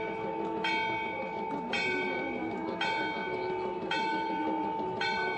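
Temple bell struck at a steady pace, about once a second, each stroke ringing on into the next.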